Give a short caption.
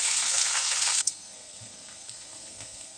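Rice-dough fritters deep-frying in hot fat in a pan: a steady sizzle dotted with small crackles and pops.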